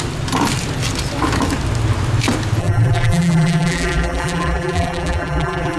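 Street traffic: a vehicle engine running close by with a steady low hum that swells about three seconds in, with a few sharp clicks before it.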